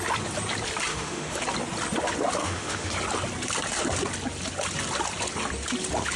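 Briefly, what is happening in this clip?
Shallow stream trickling over rocks, with many short irregular splashes as a golden retriever puppy wades through the water.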